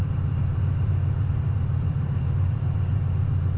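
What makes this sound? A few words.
vehicle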